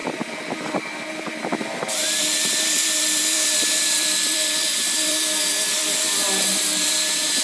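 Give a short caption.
Electric drill spinning a wire brush against a motorcycle engine's aluminium crankcase, scrubbing off caked black oil sludge and carbon: a steady motor whine with a scraping hiss.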